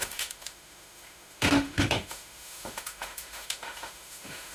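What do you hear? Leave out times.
Hard plastic clicks and knocks as a laptop battery pack is pulled out of its bay in an Acer laptop and handled on a table.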